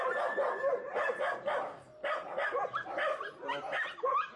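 Dogs yipping and barking in quick succession, several short high calls a second.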